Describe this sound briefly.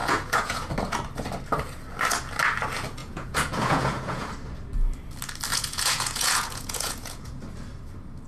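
Packaging of hockey card retail boxes and packs crinkling and tearing as they are opened, in irregular crackles and rips of varying loudness.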